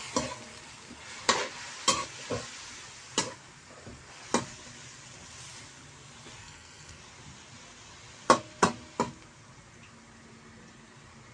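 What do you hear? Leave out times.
Vegetables sizzling as they stir-fry in a pan, with a metal spatula repeatedly scraping and knocking against the pan as they are tossed.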